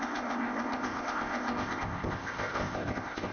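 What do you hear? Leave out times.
A few clicks and knocks.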